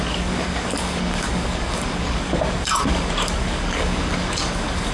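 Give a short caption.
Close-miked chewing and mouth sounds of someone eating green papaya salad with sticky rice.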